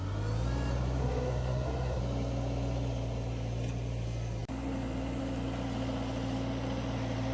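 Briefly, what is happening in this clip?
Engine of a truck-mounted forklift running steadily while it moves and sets down loads, its pitch stepping up and down a few times.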